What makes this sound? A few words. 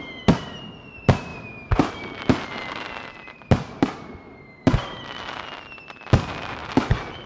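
fireworks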